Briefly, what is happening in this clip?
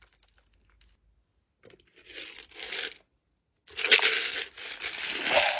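Plastic pearl beads poured onto a tray of slime.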